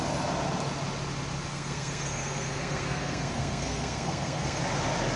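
Steady low hum with a continuous rushing noise of vehicle traffic and running engines.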